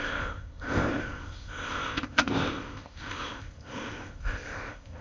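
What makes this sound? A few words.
breathing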